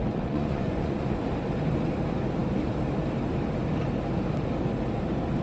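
Steady low rumble of a river vessel's engine, heard from on deck.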